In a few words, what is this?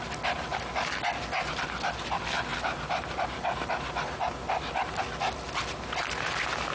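dog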